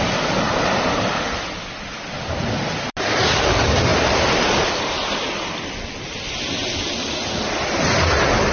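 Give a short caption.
Black Sea surf.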